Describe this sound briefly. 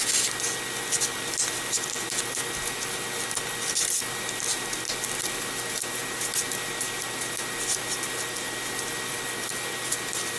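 Paper strips being folded, creased and tucked into paper pockets by hand: scattered short rustles and crinkles of paper at irregular intervals, over a faint steady hum.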